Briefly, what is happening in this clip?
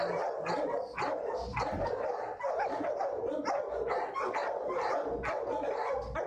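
Many dogs barking at once in a shelter kennel block, a dense, continuous din of overlapping barks and yips with no break.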